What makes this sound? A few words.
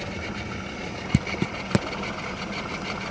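boat motor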